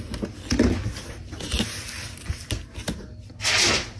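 Rotary cutter slicing through layered fabric along an acrylic ruler on a cutting mat, with a sharp knock just under a second in, a few lighter clicks, and a sliding rasp near the end as the ruler and fabric are moved on the mat.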